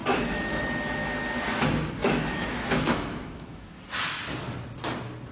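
Steel block clamp working on a row of hollow concrete blocks: its cylinder hisses with a faint high whine as it moves, and the steel frame gives several sharp clacks and clunks against the blocks.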